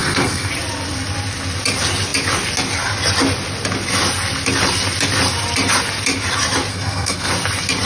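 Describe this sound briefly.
Metal spatula stirring and scraping chicken in thick masala gravy in a wide metal pan.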